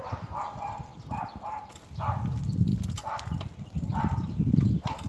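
Short animal calls, dog-like barks, repeated about once a second, with wind rumbling on the microphone from about a third of the way in.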